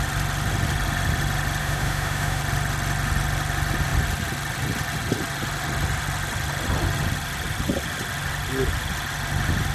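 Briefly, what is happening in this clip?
2021 Mazda Miata's four-cylinder engine idling steadily with the hood up: an even low hum that does not change.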